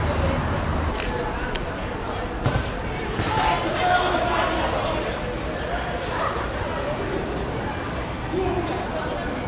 collab-20220510 PistesCanyelles Humans Birds Wind Complex
Urban Ambience Recording in collab with La Guineueta High School, Barcelona, April-May 2022. Using a Zoom H-1 Recorder.
Birds, Wind, Complex